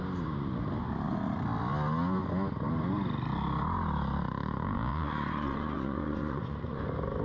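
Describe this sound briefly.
Dirt bike engines running hard, revs rising and falling as the bikes accelerate and back off.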